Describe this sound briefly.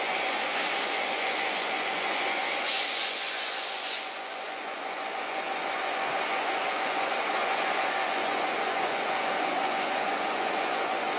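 Gear hobbing machine cutting teeth into cast (MC) nylon gear blanks: a steady machine hum with a constant tone under the scraping hiss of the hob shearing off plastic chips.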